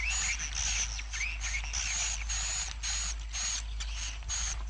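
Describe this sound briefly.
A roosting colony of swiftlets twittering, with dense, rapid, high chirps repeating over and over. This is the 'suara inap' roosting call played in swiftlet houses to draw birds in to roost and settle. A steady low hum runs underneath.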